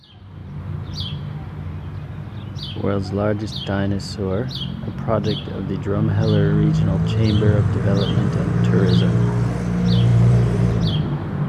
worlds largest dinosaur, Drumheller Alberta
reading the description and climbing up into the mouth of the worlds largest dinosaur